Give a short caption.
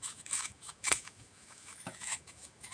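Small scissors snipping through fur in many short cuts, with pauses between, and soft rustling as the fur is handled.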